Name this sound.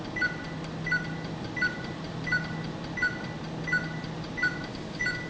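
laser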